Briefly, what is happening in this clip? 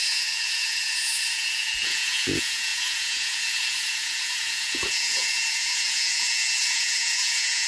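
Steady forest insect hum and hiss, with scattered snaps and rustles of footsteps through leaf litter and undergrowth.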